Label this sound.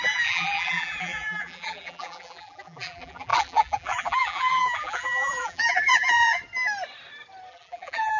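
rooster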